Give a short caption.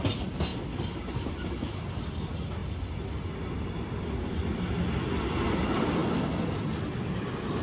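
Intermodal freight train's wagons rolling past at close range: a steady rumble of wheels on rail.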